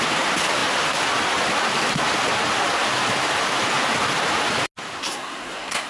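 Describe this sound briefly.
A bush knife chopping into wood and brush.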